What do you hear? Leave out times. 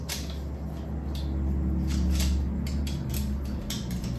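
Small clicks and handling noise as plastic drive-tray rails are pressed back onto the sides of a 3.5-inch hard drive.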